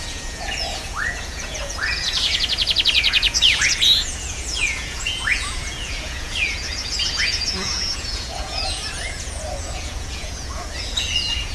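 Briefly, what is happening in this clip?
Birdsong ambience: several birds chirping and trilling.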